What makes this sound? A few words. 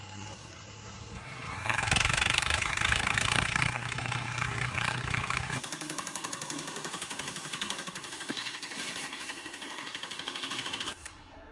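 vehicle engine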